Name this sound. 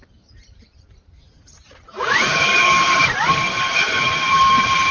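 leaf blower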